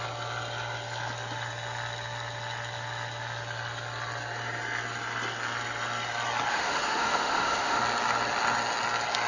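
HVAC vacuum pump running steadily with a constant low hum, pulling a vacuum on a mini-split refrigerant line set at close to −30 inHg. It grows louder about two-thirds of the way through, and a sharp click comes near the end.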